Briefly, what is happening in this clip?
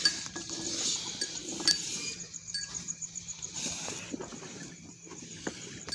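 Black Holstein bull eating loose grain feed from a trough: irregular rustling and knocks, with light metallic clinks now and then.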